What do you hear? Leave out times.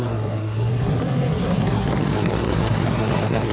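Engine of a vehicle driving along, running steadily.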